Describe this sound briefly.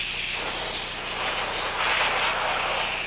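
Compressed-air blow gun hissing steadily as it blows a jet of air through a duck skin's feathers, with small rises and falls as the nozzle moves.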